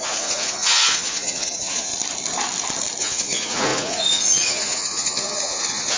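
Stick-welding arc crackling and sizzling steadily as it burns on iron, with a brief louder burst about a second in.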